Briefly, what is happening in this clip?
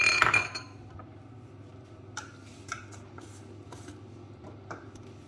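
A metal utensil clattering against a stainless steel mixing bowl.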